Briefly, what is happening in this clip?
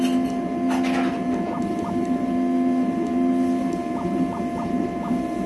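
CoreXY conveyor-belt 3D printer running.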